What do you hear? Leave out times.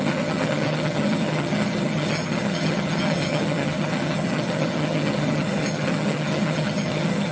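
Rail cart rolling along the track: a steady drone of steel wheels on the rails with a held tone, and a few faint clicks.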